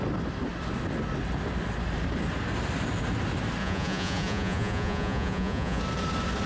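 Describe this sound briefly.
Freight train of coal hopper cars rolling by with a steady rumble of wheels on rail, and short faint squeals now and then.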